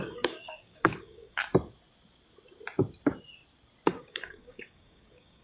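Steady high-pitched drone of forest insects, with scattered sharp clicks and taps from hands working at fishing tackle.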